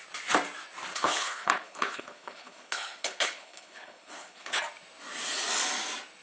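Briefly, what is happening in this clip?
A knife and a lemon handled on a wooden cutting board as the lemon is cut in half: a run of light knocks and taps.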